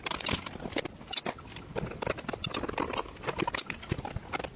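Irregular metallic clicks and knocks from hand tools working a bolt on a Nissan 350Z's rear suspension arm, while arms are being undone and fitted.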